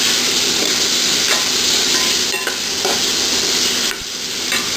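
Boiled kidney beans sizzling in oil and spice masala in a metal kadai while a metal spatula stirs them, its edge clicking against the pan about six times.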